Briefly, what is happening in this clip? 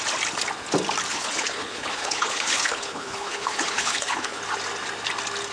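Water splashing and trickling in the bottom of a small plastic dinghy as a man scoops and sloshes it by hand.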